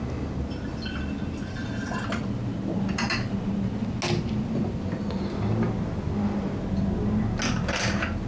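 Glass lab bottles and plastic screw caps being handled and wort poured: a few sharp clinks and clicks, the sharpest about four seconds in, and another pair near the end, over faint liquid sounds.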